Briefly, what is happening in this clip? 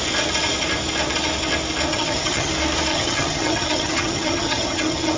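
CNC lathe turning a steel drill-rig saver sub while the tool cuts a groove into it, a steady machine whine under the hiss and scrape of the cut.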